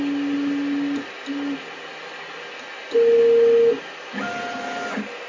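Stepper motors of a CoreXY 3D printer whining through its homing moves, with sensorless homing on X and Y. A low steady tone stops about half a second in. Then come several short tones at different, higher pitches, each under a second long, with short pauses between them.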